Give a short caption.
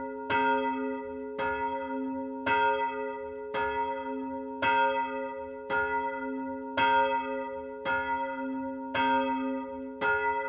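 Electrically swung church bell ringing.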